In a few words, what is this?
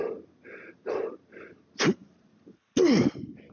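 breathing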